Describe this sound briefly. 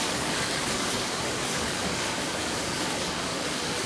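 Peanut processing machinery running: a steady mechanical clatter and hum, with a faint whine that comes and goes.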